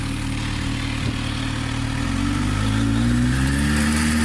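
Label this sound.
motorcycle engine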